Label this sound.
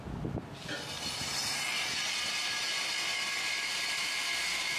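air tool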